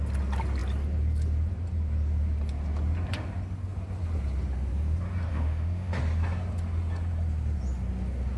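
A steady low mechanical hum throughout, with a few light clicks and clinks from handling the metal drum-brake shoes and backing plate.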